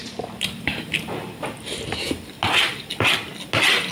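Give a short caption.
Close-up mouth sounds of eating fried instant noodles: slurping, chewing and lip smacks, in irregular sharp clicks. A fork clinks and scrapes on the plate as he gathers more noodles.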